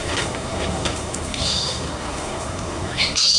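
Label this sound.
soil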